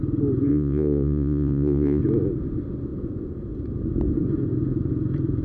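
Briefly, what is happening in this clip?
TVS Apache RTR 160's single-cylinder four-stroke engine running as the motorcycle rides along, its note easing off and building again several times with the throttle, over steady road and wind noise.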